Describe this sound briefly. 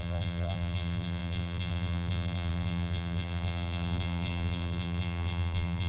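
The tail end of a passenger train rolling past and away down the track.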